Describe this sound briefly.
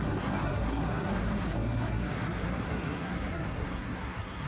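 Yellow Ring Tram articulated streetcar rolling past close by.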